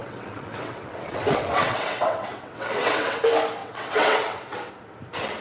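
Handling noises from someone moving about off-camera: a run of rustles, rubbing and light knocks, starting about a second in.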